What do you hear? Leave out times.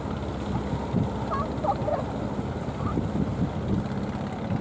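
Fishing boat engine running steadily.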